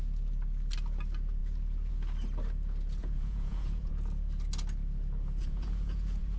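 A car engine running at a steady speed, with no revving and light scattered clicks.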